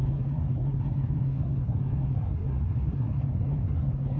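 Engine and exhaust of a 2021 Chevrolet Silverado's 6.2-litre V8, heard inside the cab while pulling up a grade at about 2000 rpm, straight-piped with the mufflers deleted and the resonators left on. A steady low hum over road noise.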